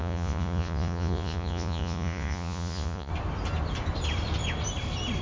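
Small birds chirping and twittering in quick, short high calls that grow busier about four seconds in, over a low steady outdoor rumble.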